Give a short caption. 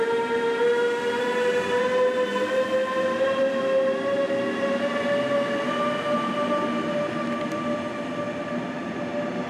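DB Class 146 (Bombardier TRAXX) electric locomotive accelerating.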